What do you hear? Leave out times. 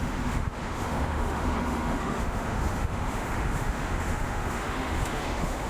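Road noise heard from a moving bicycle: wind rumbling over a clip-on lavalier mic.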